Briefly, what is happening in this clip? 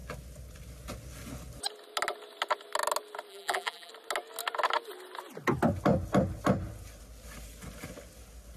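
Sharp knocks of work on timber floor joists.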